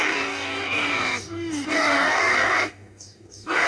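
Dromedary camels bellowing while being unloaded from a truck: two long, harsh calls of about a second each, with a third starting near the end.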